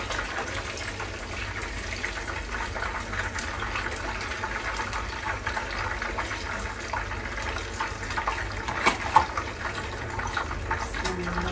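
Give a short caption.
Hot oil sizzling and crackling steadily in a frying pan as meatballs, potatoes and peppers fry.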